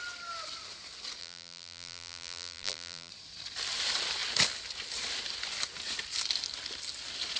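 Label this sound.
rustling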